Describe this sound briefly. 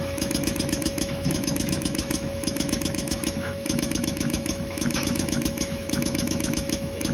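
Automatic multi-nozzle soft-PVC dispensing machine running: a rapid clicking rattle in repeating bursts over a steady whine.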